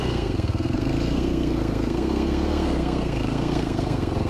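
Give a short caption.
Dirt bike engine running at low speed from the rider's seat.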